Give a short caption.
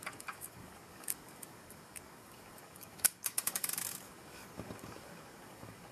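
Small hardware handled by fingers: scattered light clicks and metallic taps as tiny screws, nuts and nylon standoffs are fitted to a circuit board.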